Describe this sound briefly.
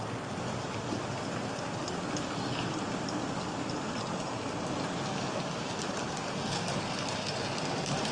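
Model train of a Fleischmann class 41 steam locomotive and four-axle tank wagons rolling along the track: a steady rattling whir of motor and wheels on the rails.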